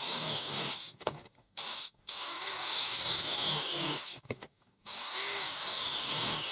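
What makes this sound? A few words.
electric drill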